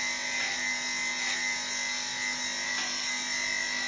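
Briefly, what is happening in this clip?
Electric dog grooming clippers running steadily while clipping a bichon frise's coat, a constant motor hum with a high whine.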